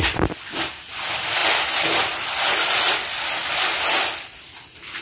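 Clear plastic sleeves on artificial Christmas tree branches rustling and crinkling as the branches are handled and spread out, with a sharp knock about half a second in.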